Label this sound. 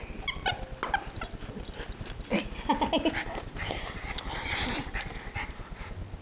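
dog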